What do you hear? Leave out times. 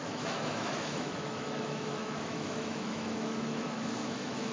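Preform counting machine and its elevator conveyor running.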